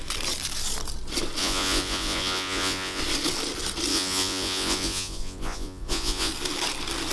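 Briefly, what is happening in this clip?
Hands digging through a clear plastic container packed with soft foam filler cubes, a continuous rustling and crunching of foam, with pieces rubbing against the plastic wall.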